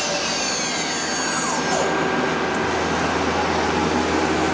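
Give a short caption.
Spindle of a 2010 Mazak Quick Turn Nexus 200-II CNC lathe running at about 2,700 rpm with a steady whine.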